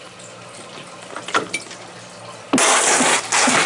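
A person spluttering a mouthful of water out through the lips. It starts with a few small wet mouth clicks, then comes two loud hissing sprays about three seconds in and a short one at the end.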